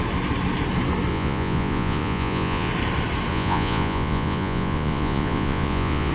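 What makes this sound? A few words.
dump truck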